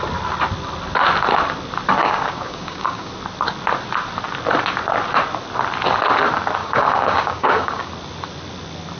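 Footsteps of a person walking, a run of irregular scuffs and clicks that stops about seven and a half seconds in.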